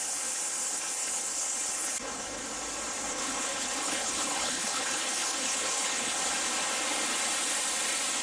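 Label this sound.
waterfall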